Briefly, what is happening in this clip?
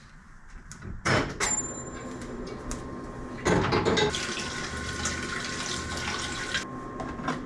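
Dishes, bowls and plastic containers clattering and knocking as they are loaded into a dishwasher rack, with a kitchen tap running steadily in the later part.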